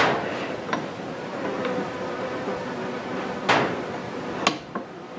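A handful of sharp, irregular knocks and taps from handling the arrow and tools at a bench vise, a few with a short ringing tail. The loudest come about a quarter second in and near four seconds in.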